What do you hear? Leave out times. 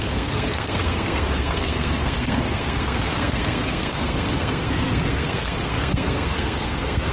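Steady rain falling on a river's surface and the foliage along its banks, with a few separate drop clicks.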